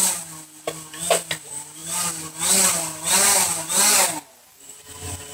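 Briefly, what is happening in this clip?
JJRC X1 quadcopter's motors whirring in several rising-and-falling surges over a steady hum.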